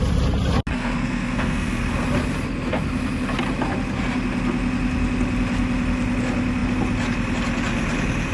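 JCB backhoe loader's diesel engine running steadily as its bucket digs soil out of a canal, with a few faint knocks.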